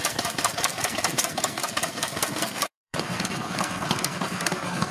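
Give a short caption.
Lister Junior single-cylinder stationary engine running with a fast, even clatter of firing strokes.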